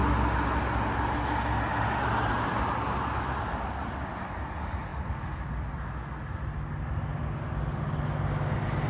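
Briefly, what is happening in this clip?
Road traffic.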